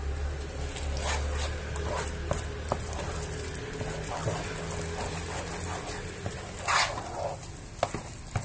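Silicone spatula stirring thick mashed potato in a pot: soft squishing and scraping with small knocks against the pan, over a low hum that fades about halfway. A short, louder noise about six and a half seconds in.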